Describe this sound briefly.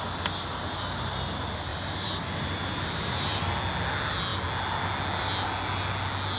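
Neotibicen (dog-day) cicadas calling from the trees.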